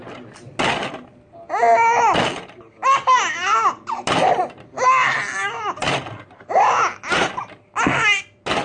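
Baby laughing in a string of high-pitched bursts, several times over.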